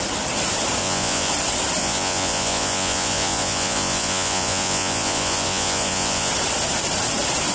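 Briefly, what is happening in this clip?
Small waterfall: thin streams of water falling over a rock face and splashing into a shallow pool, a steady, even hiss.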